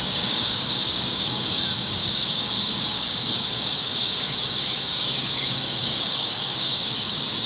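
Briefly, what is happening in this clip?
Steady, high-pitched chorus of insects droning without a break.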